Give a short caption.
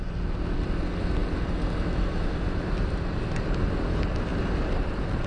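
Motorcycle engine running while riding, heard from a helmet-mounted camera over a steady rush of wind noise; the engine note rises and falls a little.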